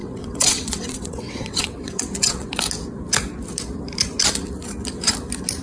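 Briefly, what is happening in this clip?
Ferro rod scraped again and again with its striker.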